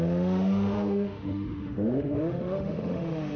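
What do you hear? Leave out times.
Car engine accelerating hard.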